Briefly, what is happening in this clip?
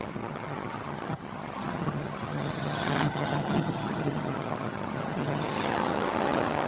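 Strong wind buffeting the microphone.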